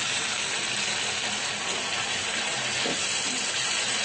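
Sliced onions frying in hot oil in a pan with freshly added red chilli paste: a steady sizzle that grows louder about three seconds in and again near the end.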